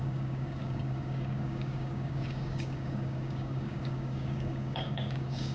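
Steady low hum, with a few light clicks of chopsticks and dishes during a meal: one about halfway through and two close together near the end.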